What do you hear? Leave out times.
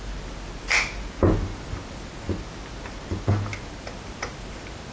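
Pinking shears cutting through sewn layers of fabric: a scattered series of soft snips and blade clicks.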